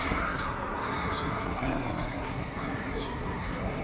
Rue Vaugelas, Aix-les-Bains, France - Tutti bruyant
La fin de la récréation à l'école du Centre, les cloches de Notre Dame sonnent avant celle de l'école, les martinets crient dans le ciel, voitures de passage, retour au calme.
Auvergne-Rhône-Alpes, France métropolitaine, France, 4 July